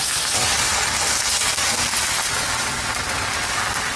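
Thin chapati batter sizzling faintly in a hot, lightly oiled non-stick frying pan as the pan is tilted to spread it and set back down, the sizzle easing a little toward the end.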